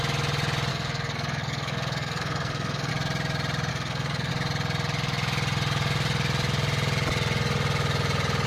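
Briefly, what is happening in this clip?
Small engine of a wooden outrigger fishing boat running steadily under way, loud and close.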